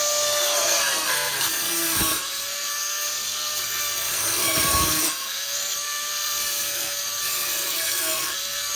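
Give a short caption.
Corded angle grinder with a cutting disc running, cutting the aluminium deck of a jon boat.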